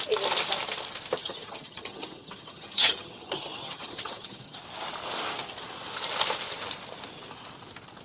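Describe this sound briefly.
Rustling and scraping of a person clambering down into a narrow stone-lined pit: clothes, hands and feet brushing rough stone and loose soil, in uneven bursts.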